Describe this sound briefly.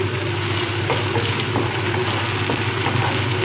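Chopped okra sizzling as it fries in oil in a metal kadai, stirred with a wooden spoon that gives a few light scrapes and taps against the pan.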